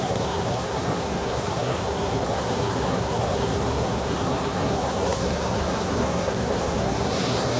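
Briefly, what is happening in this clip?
Steady hum of a honey bee swarm: many bees buzzing around the cluster and the entrance of a nuc box they are inspecting but have not yet moved into.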